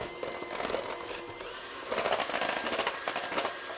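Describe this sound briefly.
Electric hand mixer running with a steady whine, its beaters churning cake batter in a stainless steel bowl.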